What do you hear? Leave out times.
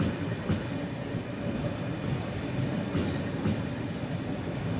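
Stadler Flirt 3 electric multiple unit running into the platform.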